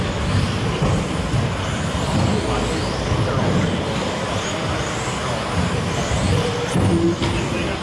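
Several 1/10-scale electric stadium trucks with 13.5-turn brushless motors racing on a carpet track: motors whining up and down in pitch as they accelerate and brake, over a steady rush of tyres on carpet. A few sharp knocks come near the end as trucks land jumps or hit the track.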